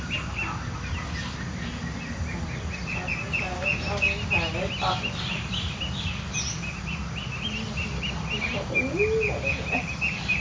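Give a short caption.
Outdoor ambience: a high, rapidly pulsing chirping that goes on in long runs with short breaks, over a steady low rumble, with a few brief low gliding calls.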